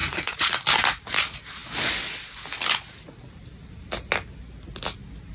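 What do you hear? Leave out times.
Plastic wrapper being torn and peeled off a 5 Surprise Mini Brands capsule ball.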